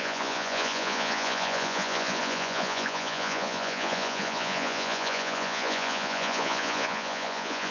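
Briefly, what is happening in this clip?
Shallow stream rushing and splashing over rocks, a steady rush of water.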